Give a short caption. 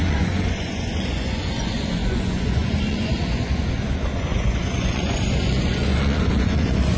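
Outdoor traffic ambience.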